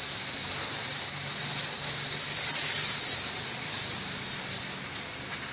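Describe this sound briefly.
Compressed-air paint spray gun hissing as it sprays base coat onto a car bumper.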